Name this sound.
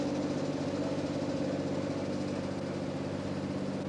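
tram engine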